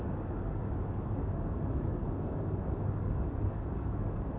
night ambience in Riga, Latvia - night ambience in Riga
sounds from the harbor area at night